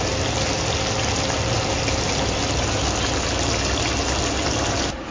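Curry simmering and sizzling in a karahi and a clay pot on a gas stove: a steady hiss that drops away near the end.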